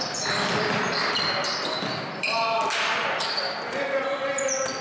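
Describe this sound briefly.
Sounds of an indoor basketball game: a basketball bouncing on the hardwood court among players' shouts and calls, echoing in the gymnasium.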